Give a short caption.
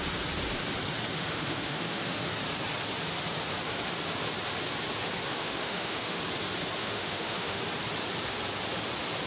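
Steady rush of a tiered waterfall pouring into its pool, loud and unbroken.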